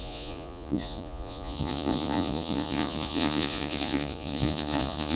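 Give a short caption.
Comet powder cleanser being shaken from its canister onto a sponge in a sink.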